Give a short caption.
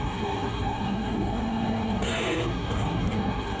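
Concrete boom pump truck's engine and pump running with a steady drone while concrete is pumped up the boom. A few sharp knocks come through it.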